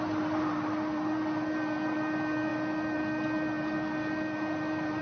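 A woman's voice humming one long, steady note on the out-breath in Bhramari (humming bee) pranayama, pitched higher for the head-and-ears stage of the exercise, over a steady rushing background noise.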